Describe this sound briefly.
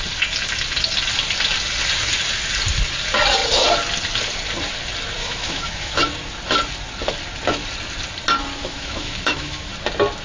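Sliced chilies, shallots, garlic and ginger sizzling in hot oil in a metal wok, the hiss starting suddenly as they are tipped in. A metal spatula scrapes and knocks against the wok now and then as they are stir-fried.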